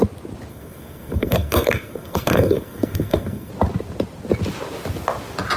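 A scatter of faint, irregular clicks and small taps, most of them in the middle seconds.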